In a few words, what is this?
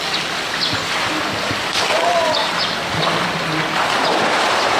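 water splash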